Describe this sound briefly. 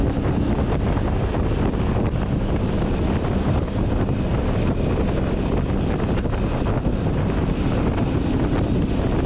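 Steady wind buffeting on the microphone while riding an Aprilia Tuareg 660 motorcycle. The parallel-twin engine's hum runs faintly underneath.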